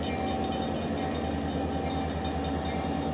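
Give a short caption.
NYS&W diesel locomotive leading a freight train through a street crossing at low speed, its engine running with a steady low throb. A held tone slowly drops in pitch, with a few light ticks from the rolling train.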